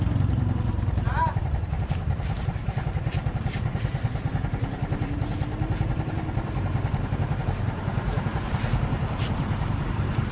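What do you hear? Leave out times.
A motor vehicle engine runs steadily nearby, a continuous low hum, with faint indistinct voices over it.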